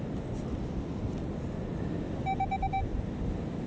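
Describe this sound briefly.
Metal detector sounding a repeated mid-pitched target tone in short bursts of beeps, signalling a buried metal target that turns out to be a washer. Under the beeps runs a steady rush of wind and surf.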